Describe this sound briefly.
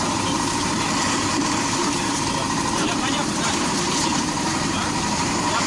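Fire engine driving, its engine and road noise loud and steady inside the crew cab.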